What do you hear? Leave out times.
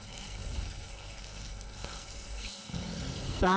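Sun-dried snakehead fish frying in hot oil in a pan over medium heat, a steady sizzle.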